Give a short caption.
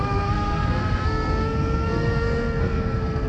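Mini sprint race car engine at racing speed, heard up close on board over a steady rushing noise.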